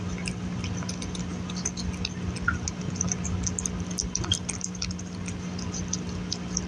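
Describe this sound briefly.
A cat chewing wet food (seared salmon with spinach) from a shallow bowl.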